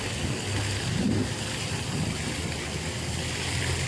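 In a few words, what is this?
ambient noise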